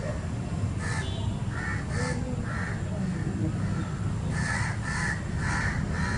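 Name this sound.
bird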